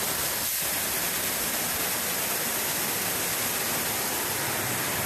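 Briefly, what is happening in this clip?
Loud, steady rush of a waterfall inside a cave.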